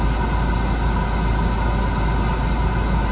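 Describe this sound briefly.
Steady low rumble of an idling vehicle, heard from inside the stopped car, with no change throughout.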